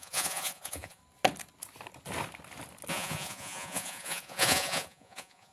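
Plastic packaging crinkling and rustling in irregular bursts as items are pulled out of a parcel, with a sharp click about one and a half seconds in.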